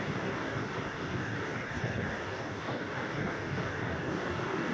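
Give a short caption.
Freight train of covered hopper wagons passing close by: a steady rumble and clatter of wagon wheels on the rails.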